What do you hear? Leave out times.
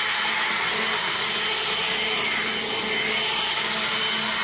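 Ryobi 18-volt cordless jet fan blower switching on suddenly and running at full power with a loud rush of air.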